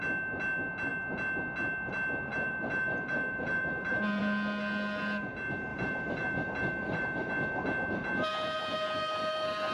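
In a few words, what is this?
trolley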